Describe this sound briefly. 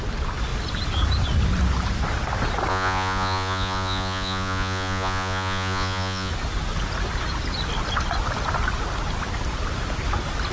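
River water lapping steadily against the rocks of a stone groyne.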